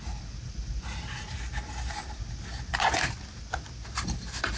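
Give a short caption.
Small 3D-printed plastic collapsible crate being folded and unfolded by hand: its hinged panels click and snap into place, with scraping and rubbing of plastic on plastic between the clicks. The scaled-down parts fit tightly.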